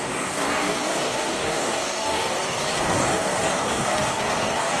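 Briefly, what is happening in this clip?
A procession of classic two-stroke mopeds riding past, many small engines buzzing at once, one after another revving up with rising pitch as they accelerate away.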